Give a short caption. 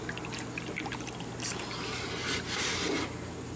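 Milk being poured from a carton into a plastic measuring cup.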